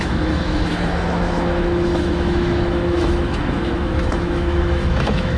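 A steady mechanical hum over a low rumble, holding one even pitch throughout, as from a motor or engine running. Two sharp clicks come a little before and about a second before the end.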